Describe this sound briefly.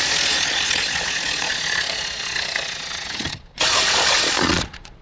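Cordless electric ratchet running in four runs, the first and third the longest, with short pauses between them, as it drives screws home.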